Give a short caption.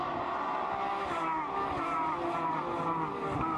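A pack of Renault Mégane Trophy race cars with 3.5-litre V6 engines going past at racing speed, several engines overlapping with their pitch rising and falling.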